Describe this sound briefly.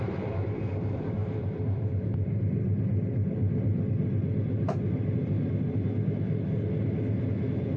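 Steady rumble of a train running on rails: wheels on the track.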